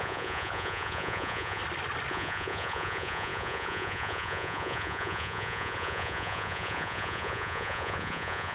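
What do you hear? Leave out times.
Water from the pond filter's outflow steadily trickling and splashing into a garden pond.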